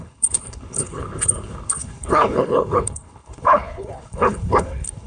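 Dogs barking and growling in a run of short bursts in the second half, while they wrestle roughly.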